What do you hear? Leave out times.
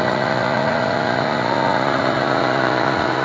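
Motorcycle engine idling at a stop.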